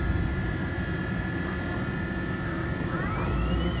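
Inside a moving minibus: steady engine and road rumble with a thin high whine that holds one pitch, then about three seconds in climbs, drops sharply and climbs again as the engine revs through a gear change.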